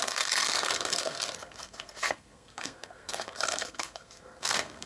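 Foil Pokémon booster pack wrapper crinkling as it is pulled open: dense crinkling for the first two seconds, then scattered crackles, with a louder one near the end.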